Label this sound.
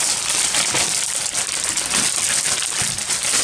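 plastic bag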